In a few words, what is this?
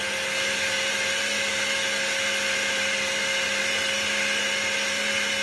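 blender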